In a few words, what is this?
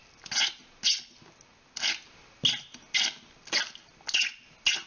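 straw blowing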